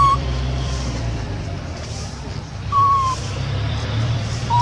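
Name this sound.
engine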